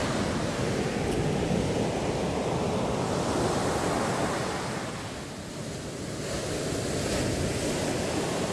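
Ocean surf washing onto a beach: a steady rush that eases about five and a half seconds in and then builds again, with wind buffeting the microphone.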